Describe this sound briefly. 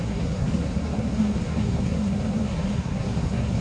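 A motor vehicle engine idling steadily: an unchanging low hum.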